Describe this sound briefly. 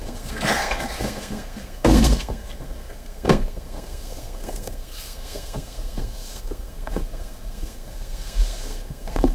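Sealed, shrink-wrapped cardboard card boxes being pulled out of a cardboard shipping case and set down.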